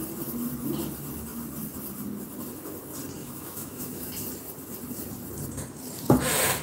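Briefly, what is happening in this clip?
Paintbrush rubbing and dabbing black paint through a plastic stencil onto a wooden board, a faint, soft scratching.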